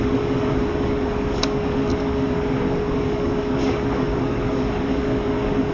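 Steady machine-like hum with a constant mid-pitched tone over a light hiss; one faint tick about one and a half seconds in.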